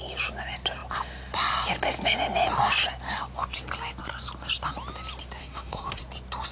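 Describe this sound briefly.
Two women talking to each other in whispers, their voices close and breathy.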